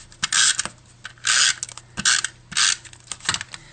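Stampin' Up! Snail adhesive tape runner drawn across the back of a piece of paper in four short scraping strokes, laying down adhesive.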